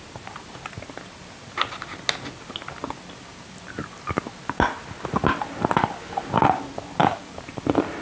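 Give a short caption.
A person chewing crunchy sweets close to the microphone.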